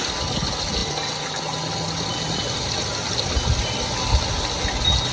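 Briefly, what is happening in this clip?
Backyard pond's fountain trickling and splashing steadily.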